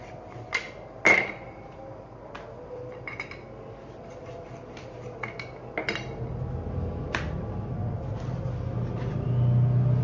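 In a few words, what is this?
rolling pin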